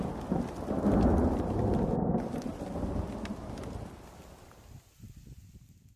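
Thunder rolling over heavy rain. It starts suddenly, is loudest in the first couple of seconds, then fades away.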